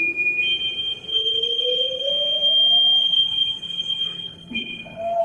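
A water instrument sounding several sustained, pure ringing tones: two high tones held steady, a lower tone that glides slowly up in pitch over about four seconds, and a new pair of middle tones that sets in near the end.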